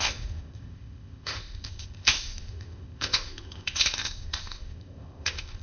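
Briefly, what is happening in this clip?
Small cutters snipping and prying support material off an FDM 3D-printed plastic part.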